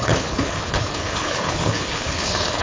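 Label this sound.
snow crunching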